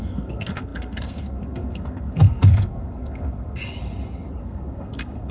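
A man drinking from a plastic bottle: scattered small clicks and quiet gulps, with two louder swallows in quick succession about two and a half seconds in.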